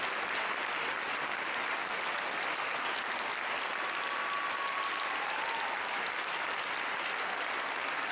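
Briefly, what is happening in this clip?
A large concert-hall audience applauding steadily, a dense crackle of clapping.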